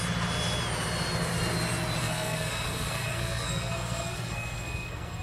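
Electric ducted fan of a Freewing L-39 Albatros 80 mm EDF model jet whining in flight overhead. Its pitch falls slightly and the sound fades as the jet moves away.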